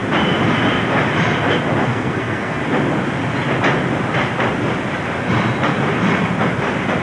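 Railway wagons rolling along the track, wheels clicking over the rail joints, with irregular sharp clanks, the loudest about three and a half seconds in.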